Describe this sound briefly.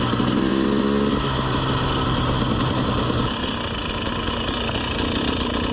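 KTM 300 two-stroke enduro dirt bike engine running under the rider, revving up in several rising sweeps as the bike accelerates along the trail, with steadier stretches in between.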